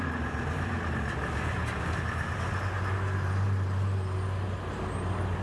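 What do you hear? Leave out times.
Engines of a procession of fire trucks and emergency vehicles driving past one after another at low speed: a steady engine drone whose pitch shifts several times as each vehicle passes.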